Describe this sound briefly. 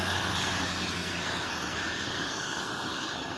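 A propeller airplane flying over.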